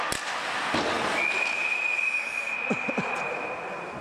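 A sharp crack just after the start, then an ice hockey referee's whistle blown in one long, steady, high note for about three seconds, stopping play.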